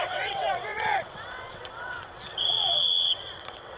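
Excited shouting from spectators during a running play, then a referee's whistle blown once, a loud steady shrill note lasting under a second, about two and a half seconds in, signalling the play dead after the tackle.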